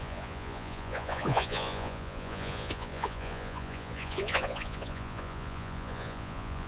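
Small rainbow trout splashing at the surface of the water as it is brought to hand at the pond's edge: a few short splashes, the loudest about a second in and again about four seconds in.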